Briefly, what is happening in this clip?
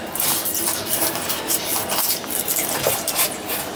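Raw sugar cane being chewed and stripped: irregular crunching and tearing of the tough fibrous stalk and husk.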